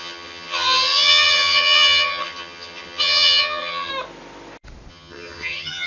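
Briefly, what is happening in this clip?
Domestic cats meowing. First come about five loud, drawn-out meows.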